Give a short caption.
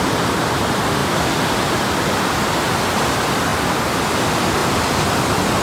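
Steady rushing noise of surf breaking on a sandy beach.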